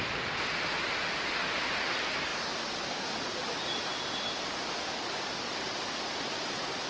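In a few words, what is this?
river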